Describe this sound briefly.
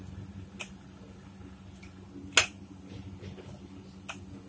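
About half a dozen scattered sharp clicks and taps as a hand presses grated coconut into a clear plastic mixer-grinder jar, knocking against the jar.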